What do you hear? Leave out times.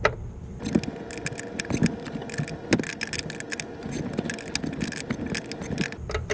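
A 13 mm stubby ratcheting gearwrench clicking rapidly as it turns a fastener on the car's starter. A few scattered clicks come first.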